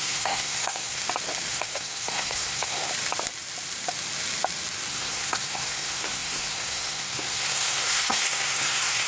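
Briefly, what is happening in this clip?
Diced onion and red pepper sizzling in an oiled frying pan on a wood-burning stove, a steady hiss that starts as the vegetables hit the hot pan, with scattered pops and the knock of a wooden spoon stirring.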